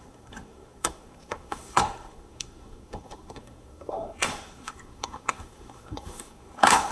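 Irregular plastic clicks and snaps as a Dell Inspiron 15 5000 laptop keyboard is pried up with a thin pry tool, its latches releasing and keys clicking under the fingers. The loudest snap comes near the end, as the keyboard comes free.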